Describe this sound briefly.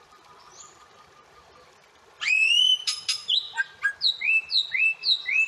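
Bali myna calling.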